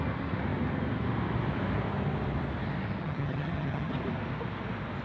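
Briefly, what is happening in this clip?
Steady outdoor street noise, an even low rumble of traffic, with a faint click or two.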